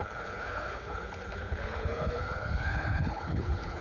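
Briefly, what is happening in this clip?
SYL-08 V3 electric mountainboard's motors whining.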